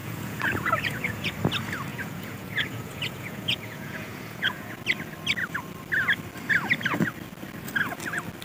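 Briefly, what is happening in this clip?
Francolin chicks peeping: many short, high chirps scattered irregularly, some in quick pairs.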